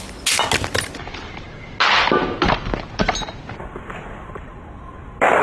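Several sharp crashing, cracking impacts in clusters: one about half a second in, more around two to three seconds in, and a loud one near the end, each ringing off briefly.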